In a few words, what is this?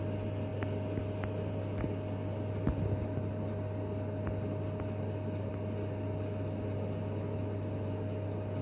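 machine hum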